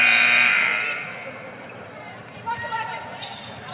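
The last sound of the preceding clip rings away over about the first second. Then faint live sound from a basketball court follows: a few short, faint noises from players and the ball about three seconds in.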